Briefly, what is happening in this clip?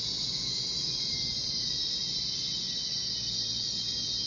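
Taiwan Railway EMU3000 electric multiple unit pulling in and braking.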